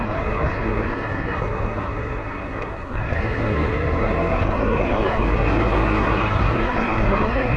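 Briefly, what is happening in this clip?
Honda CRF250L's single-cylinder engine, fitted with an aftermarket PowerBox header, running under way with wind noise.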